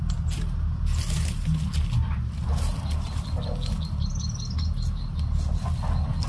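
Crackly rustling and footsteps on dry leaves and twigs, with a few short bird chirps about halfway through and a steady low rumble underneath.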